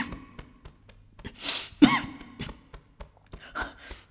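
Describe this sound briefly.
A person coughing and clearing their throat in several separate bursts.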